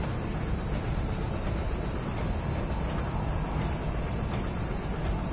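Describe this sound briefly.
A steady, high-pitched chorus of cicadas, with a low steady rumble underneath.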